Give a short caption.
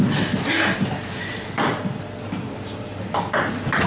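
Table tennis ball clicking sharply off bats and the table in a doubles point.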